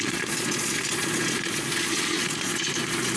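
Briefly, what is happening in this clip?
Live sawagani freshwater crabs crawling over one another in a stainless steel pot: a steady fine crackle of legs and shells scratching and ticking.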